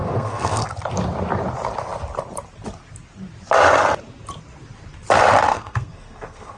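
Hands swishing and rubbing chestnuts in a plastic basin of water. Then there are two short, loud clatter-splashes, about a second and a half apart, as handfuls of wet chestnuts are dropped into a metal pan.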